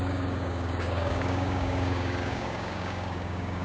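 Toro Recycler 20817 walk-behind lawn mower's Briggs & Stratton engine running steadily while it is pushed through tall grass, on its first test run after being repaired.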